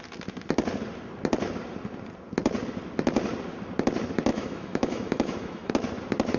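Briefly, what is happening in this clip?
Brothers 'OMG' category 3 combination roman candle firework firing a continuous barrage.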